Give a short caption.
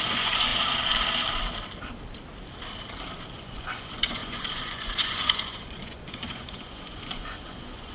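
Pink plastic ride-on toy jeep pushed by hand over pavement, its hard plastic wheels rattling as it rolls. A few sharp knocks come first.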